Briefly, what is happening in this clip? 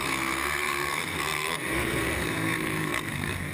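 Racing quad's engine run hard, heard from on board, its pitch climbing and dropping again and again as the rider works the throttle and gears, with other quads running close by.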